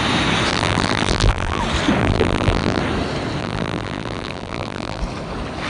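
Ocean surf: waves breaking and foamy water rushing close by. The rush swells and drops off abruptly just under one and a half seconds in.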